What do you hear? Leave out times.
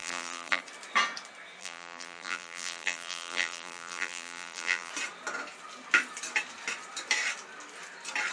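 A metal spoon stirs and scrapes cashews, raisins and whole spices frying in ghee in an aluminium pressure cooker, with many sharp clicks and taps against the pot.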